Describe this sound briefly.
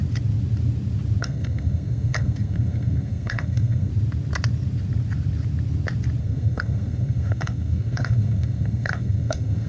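Rainbow silicone pineapple-shaped pop-it fidget having its bubbles pressed: about fifteen short, soft pops at irregular intervals, sometimes two close together, over a steady low room hum.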